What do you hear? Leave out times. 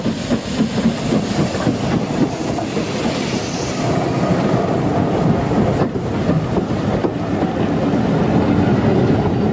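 LNER B12 4-6-0 steam locomotive hauling a passenger train, approaching and growing louder as it draws near.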